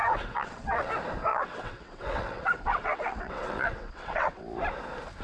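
A pack of pig-hunting dogs barking in quick, irregular barks as they bail a feral pig, holding it at bay.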